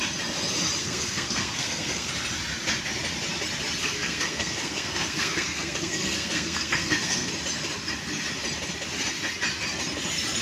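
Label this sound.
freight train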